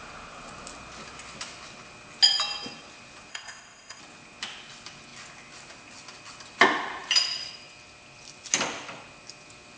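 Sharp metallic clinks and clanks of hand tools on steel bolts as the water pump bolts are taken out, about six in all, some ringing briefly. The loudest comes about six and a half seconds in.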